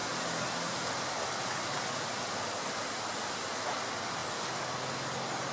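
The Soča, a fast alpine river, flowing: a steady, unbroken rush of water.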